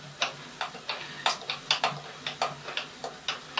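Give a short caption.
Benchtop milling machine's head being cranked up its column.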